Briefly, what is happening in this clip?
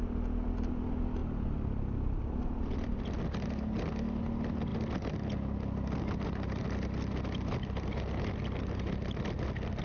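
Honda ADV350 scooter's single-cylinder engine running steadily at cruising speed, heard from the rider's position with wind and road noise.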